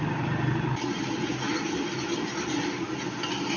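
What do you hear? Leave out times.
Contents of a large aluminium cooking pot bubbling steadily on the burner, with a few sharp clinks of a steel ladle against the pot.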